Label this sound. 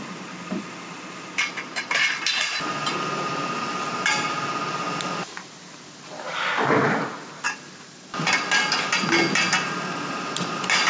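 metal tubes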